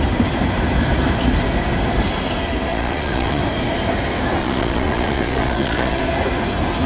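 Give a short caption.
Empty steel coal cars of a freight train rolling past close by: a steady rumble of wheels on the rails with a rhythmic clickety-clack from the trucks.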